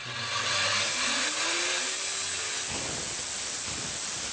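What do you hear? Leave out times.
Angle grinder with a cutting disc grinding through the steel of a safe, a loud, high-pitched grind.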